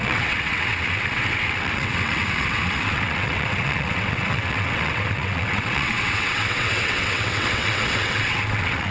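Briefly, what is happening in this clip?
A light jump plane's engine drones steadily in the cabin.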